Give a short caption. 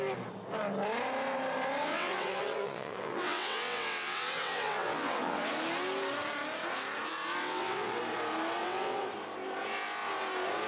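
Formula Drift car, a Falken Ford Mustang, drifting with its engine revving hard, pitch swinging up and down repeatedly as the throttle is worked through the slide, over the hiss and squeal of spinning rear tyres.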